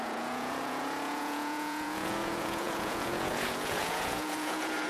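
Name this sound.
drag car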